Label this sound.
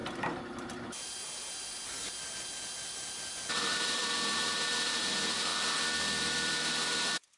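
power tool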